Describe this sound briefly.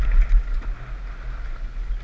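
Mountain bike descending a rough trail at speed, heard from an on-board camera: heavy wind rumble on the microphone and the rattle of the bike, with several sharp knocks as it hits bumps.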